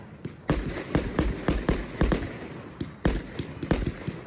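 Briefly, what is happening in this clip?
Aerial fireworks firing in rapid succession.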